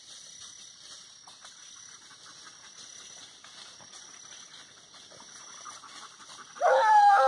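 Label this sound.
dog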